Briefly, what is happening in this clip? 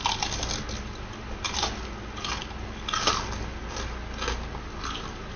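Close-miked eating of Samyang instant noodles.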